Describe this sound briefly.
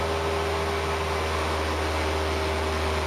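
Cessna 172P's four-cylinder Lycoming engine and propeller droning steadily in flight, with a constant rush of air noise over it.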